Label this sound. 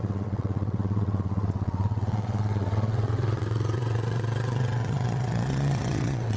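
ATV engine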